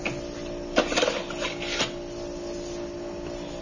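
A steady low hum with a few light knocks: a short clatter about a second in and a single sharp knock at about two seconds.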